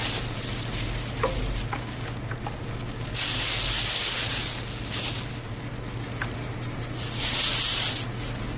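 Fresh mugwort sprigs rustling as they are dropped and handled on a bamboo steamer tray, in three short spells, with a few light clicks. A steady low hum lies underneath.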